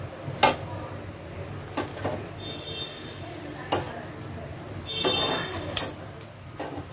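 Steel kitchen tongs clicking and scraping against a wire grill rack while dried fish are turned over a gas burner: several sharp metal clicks and two brief ringing scrapes.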